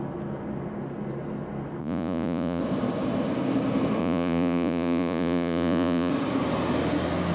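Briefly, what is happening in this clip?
Motor vehicle engines running, with traffic noise.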